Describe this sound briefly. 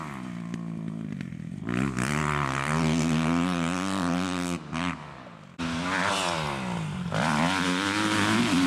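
Motocross dirt bike engine revving hard and easing off again and again as it rides the track, its pitch rising and falling through the gears, loud when close and fainter when farther off.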